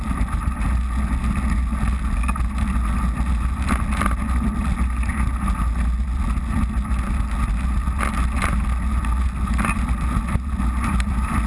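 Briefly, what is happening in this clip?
Mountain bike riding on a snowy, slushy dirt road: a steady low rumble of wind on the camera microphone and tyre noise, with a few faint knocks from bumps along the way.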